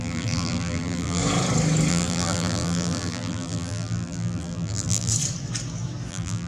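Steady low hum of a running engine. About five seconds in, dry leaves rustle and crackle as a young macaque scampers over them.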